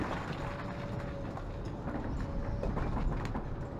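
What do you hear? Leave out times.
Hidromek 390 excavator at work loading a truck, its six-cylinder Isuzu diesel running steadily with several louder stretches of rumbling and sharp knocks as the machine works under load.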